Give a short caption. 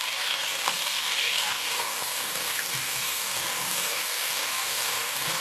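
Chopped onions, olives and other ingredients sizzling in hot oil in an enamelled pot.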